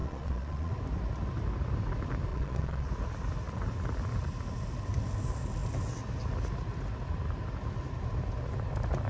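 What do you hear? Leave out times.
Steady road noise inside a moving car's cabin in heavy rain: low tyre rumble, with raindrops ticking on the windshield.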